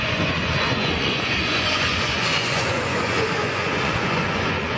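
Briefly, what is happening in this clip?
Boeing 777-300ER's twin GE90 turbofans on final approach, passing low overhead: a steady engine whine over a broad rumble.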